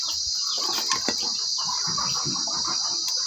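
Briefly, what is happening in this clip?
A steady, high insect drone, like crickets, with scattered small clicks and scrapes of a knife cutting and shaving bamboo.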